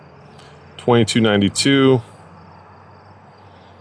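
Insects chirping in the background: a faint, rapid pulsed trill, high in pitch, going on steadily. A man's voice speaks briefly about a second in.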